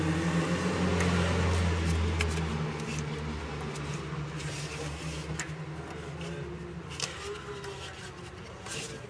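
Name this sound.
tool clinks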